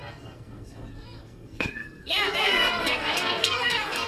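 A metal baseball bat hits the ball with a single sharp, ringing ping a little under two seconds in. Spectators immediately break into loud cheering and shouting.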